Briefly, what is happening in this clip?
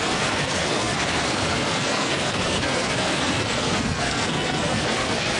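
Waterfall: a steady, loud rush of water pouring over rock.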